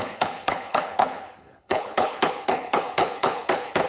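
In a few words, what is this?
hammer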